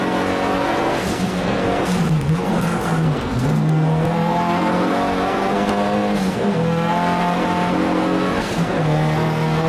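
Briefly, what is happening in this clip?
Opel Calibra Turbo's turbocharged four-cylinder racing engine, heard from inside the cabin, running hard at high revs through a hillclimb run. Its pitch holds mostly steady, with several quick dips and recoveries as the driver lifts and changes gear for corners.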